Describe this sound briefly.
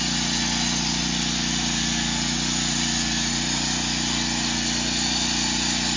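Gas engine of a Norwood portable bandsaw mill running hard while the band blade saws through a log.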